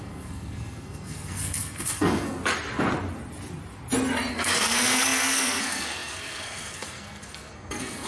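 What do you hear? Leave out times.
Heavy steel security door being worked into its frame: scattered knocks and bangs of metal against metal.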